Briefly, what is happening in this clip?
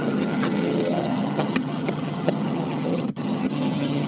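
Steady low rumble of a stopped car's engine and the road, with scattered sharp clicks and faint, indistinct voices.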